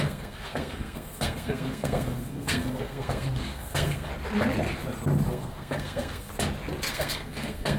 berlin, zionskirche, narrow stairway up the tower, squeaking leather jacket
Zionskirchstr., Berlin, Germany, 20 March 2011